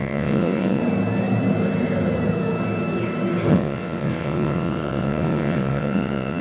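Leadshine closed-loop stepper motors driving the PM-25MV mill's ballscrews through a CNC toolpath at 200 in/min, a steady whine whose pitches rise and fall in arcs as the axes speed up and slow down. A short knock comes about three and a half seconds in.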